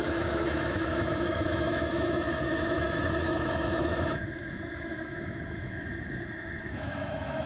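Home-built steam motorcycle's engine running with a steady pitched drone over fast pulsing. About four seconds in, the sound drops in level and changes character.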